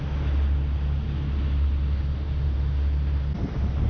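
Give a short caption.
Wind buffeting the microphone on a boat running at speed, over a steady low rumble and the rush of water from the hull and wake.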